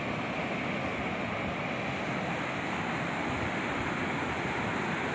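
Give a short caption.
Muddy floodwater of a hill torrent rushing over and past a concrete causeway bridge: a steady, even rush of water.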